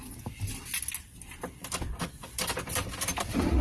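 A quick run of light clicks and jingles from small objects being handled in the truck's cab, with a low rumble coming up near the end.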